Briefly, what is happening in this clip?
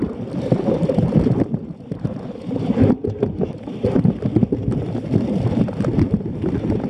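Cyclocross bike riding over bumpy grass, picked up through a camera mounted on the handlebars: a continuous, irregular rattling rumble of tyres and frame vibration with small knocks.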